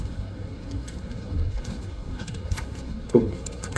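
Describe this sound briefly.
A paper plate being handled and slid out of a freezer over a steady low hum.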